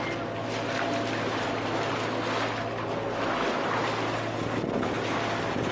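Sea water rushing along the hull of a moving catamaran, with wind on the microphone and a steady low drone underneath.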